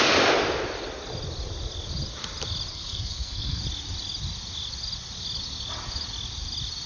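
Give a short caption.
Shots from a .31-caliber black-powder cap-and-ball pocket revolver, a Pietta replica of the 1863 Remington pocket model.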